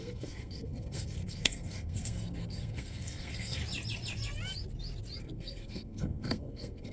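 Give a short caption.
Birds chirping outdoors.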